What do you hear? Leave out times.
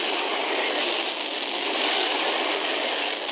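Battle din on an old, narrow-range film soundtrack: galloping cavalry and gunfire blend into a dense, continuous rush of noise that swells and dips.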